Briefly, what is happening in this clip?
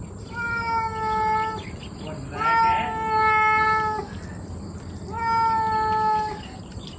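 Domestic cats meowing: four drawn-out meows, each held at a steady pitch.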